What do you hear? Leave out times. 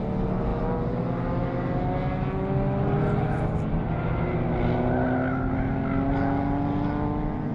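Several production-based circuit race cars running in a close pack, their engines revving up and down at once through gear changes and corners, with pitches rising and falling over one another as they pass.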